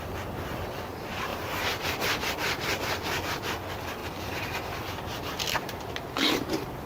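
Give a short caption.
Detailing brush scrubbing all-purpose cleaner foam over the plastic grille and bumper trim of a BMW E39: a faint, quick rubbing of bristles on plastic as the trim is degreased.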